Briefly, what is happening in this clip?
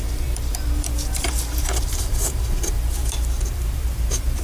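Metal tweezers clicking and scraping as they pick at the sticky adhesive strip holding a laptop's LCD panel, with scattered small ticks and a few sharper clinks over a steady low hum.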